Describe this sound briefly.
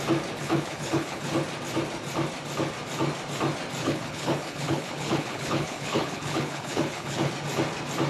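1986 Teepack Constanta F4 double-chamber tea bag machine running at production speed.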